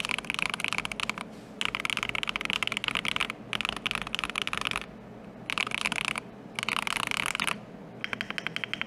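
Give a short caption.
Typing on a mechanical keyboard fitted with stock, unlubed Akko CS Silver linear switches in a brass-plated Tofu65 V3 with ASA-profile keycaps.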